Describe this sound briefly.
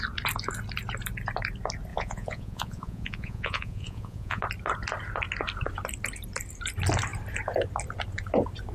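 Two cats eating soft minced-meat loaves: a dense, irregular run of wet licking laps, smacks and chewing clicks.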